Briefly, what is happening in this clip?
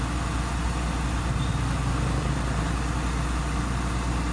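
A motor running steadily with a low rumble.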